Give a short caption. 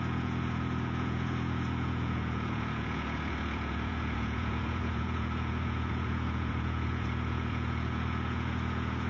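Al-Ghazi tractor's diesel engine running steadily under load, powering a mustard thresher, with the thresher running alongside it.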